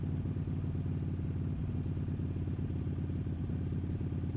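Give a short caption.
Harley-Davidson V-twin motorcycle engine running under way.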